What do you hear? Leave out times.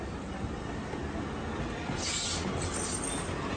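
Vintage New York subway train running on the rails with a steady rumble that builds slightly.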